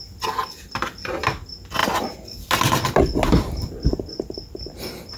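Handling of a styrene plastic model truck cab on a cutting mat: light clicks, taps and scrapes, busiest about three seconds in. A cricket chirps steadily in the background, about four to five chirps a second.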